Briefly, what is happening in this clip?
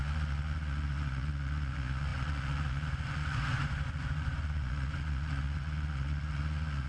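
Aeronca light aircraft's piston engine and propeller running steadily in level cruise, heard from a camera mounted outside the fuselage.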